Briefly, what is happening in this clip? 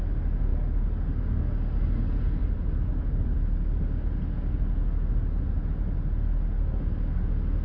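Steady low rumble of railway platform ambience.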